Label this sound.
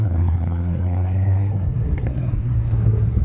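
car engine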